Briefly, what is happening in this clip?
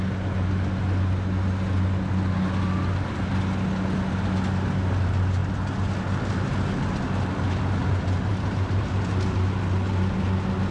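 Kubota DC70 rice combine harvester's diesel engine running steadily under load as it cuts rice, a constant low drone.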